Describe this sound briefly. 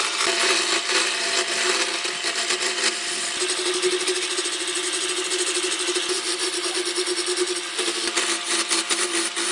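Wood lathe spinning a long wooden spindle while a turning tool cuts along it: a steady scraping hiss of the tool on the spinning wood, over the lathe motor's hum, with a patter of small ticks.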